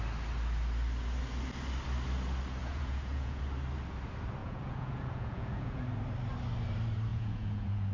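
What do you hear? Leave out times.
City street traffic: cars passing along the road, over a steady low engine hum.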